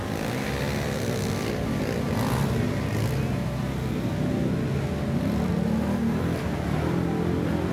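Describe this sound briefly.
Racing ATV (quad) engines revving through mud, the engine note rising and falling continuously as riders work the throttle, with more than one machine at a time.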